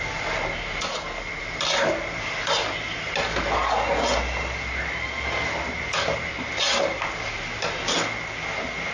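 Metal ladle stirring snails and greens in an aluminium pot, in irregular scrapes and clinks against the pot's sides over a light sizzle. A faint steady high tone runs underneath.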